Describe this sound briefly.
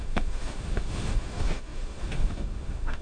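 A person chewing and biting a soft bun, with many irregular wet mouth clicks and crackles, over a steady low purr from a cat lying on the person's lap.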